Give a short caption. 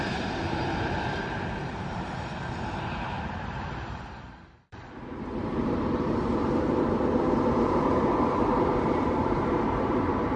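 Business jet on final approach passing overhead.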